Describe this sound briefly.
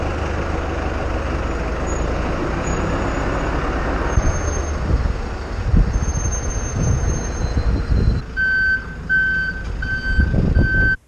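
Tractor diesel engine running as the vehicles manoeuvre in a bunker silo.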